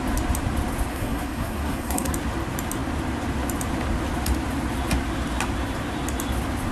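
Scattered clicks of a computer keyboard and mouse, some in quick little runs, over a steady low background noise.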